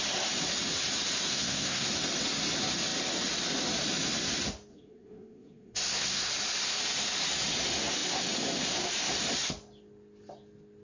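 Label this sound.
spray gun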